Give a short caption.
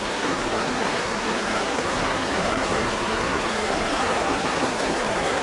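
Waterfall.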